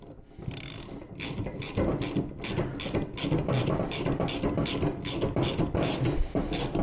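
Ratchet wrench clicking as nuts are run down onto bolts: a quick even run of clicks, about three or four a second, starting about half a second in.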